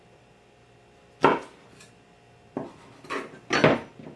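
A chef's knife knocking and clacking against a plastic cutting board while pearl onions are trimmed, about six sharp knocks, the loudest about one and a half seconds in and a quick run of them near the end.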